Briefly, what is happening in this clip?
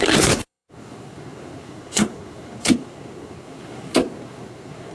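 Glossy slime squeezed and kneaded by hand, giving bursts of wet crackling and popping as trapped air bubbles burst.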